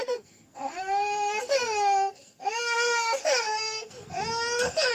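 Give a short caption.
A baby crying.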